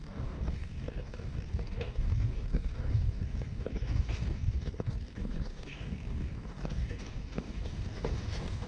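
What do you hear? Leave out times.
Mountain bike ridden along a forest trail: tyres running over the dirt with an uneven rumble, and the bike clattering and knocking over bumps.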